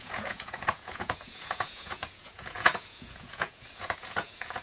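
A cat's claws scratching a corrugated cardboard scratcher: irregular clicks and scrapes, with one louder scrape about three seconds in.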